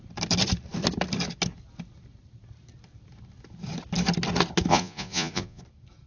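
A hen scratching and shuffling in wood shavings inside a cardboard box, making a nest: two bouts of quick, scratchy rustling, each about a second and a half long.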